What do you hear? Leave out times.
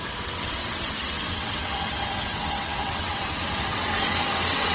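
An engine running steadily.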